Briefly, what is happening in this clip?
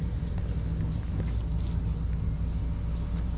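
Steady low rumble and hum.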